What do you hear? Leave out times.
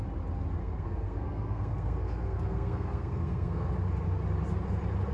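Bristol LS coach's diesel engine heard from inside the saloon.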